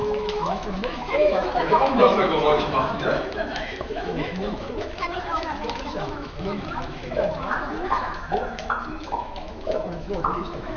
Düsseldorf, Tonhalle, sound performance for kids
Recording of a performance for kids at the entrance hall of the concert venue Tonhalle - you are listening to a demonstration of the travel of water in cutted excerpts
soundmap d - social ambiences and topographic field recordings